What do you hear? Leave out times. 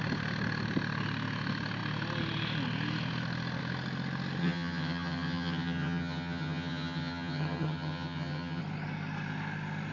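Tractor diesel engine running steadily under load as it drags cage wheels and a puddling implement through a flooded paddy field, its note slowly fading as it moves away.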